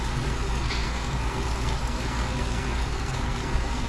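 Indoor bicycle trainer whirring under steady pedaling of a road bike, an even low hum that holds constant throughout.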